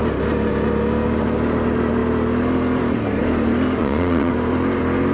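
Motorcycle engine pulling uphill under load at fairly steady revs, its pitch wavering slightly as the throttle changes.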